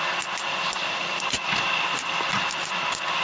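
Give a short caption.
Kitchen knife slicing strawberries on a plate, the blade clicking irregularly against the plate over a steady hiss.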